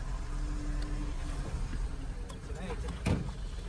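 Truck engine running steadily, heard from inside the cab as it drives slowly over a rough dirt road. There is one sharp knock about three seconds in.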